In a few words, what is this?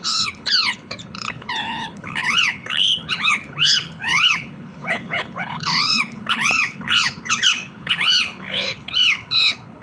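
parakeet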